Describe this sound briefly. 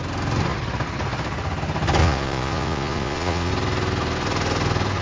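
Small gas engine of a Swamprunner longtail mud motor running steadily, pushing the jon boat along.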